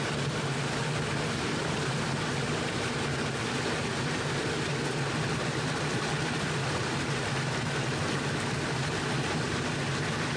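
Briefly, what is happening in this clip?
Rocky forest stream rushing steadily over a small cascade.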